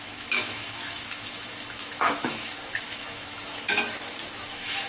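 Metal spatula knocking and scraping against a metal karahi while stirring a watery potato and pointed gourd curry, four sharp knocks, the loudest a little after two seconds in, over a steady hiss from the cooking pot and burner. Water has just gone in for the gravy.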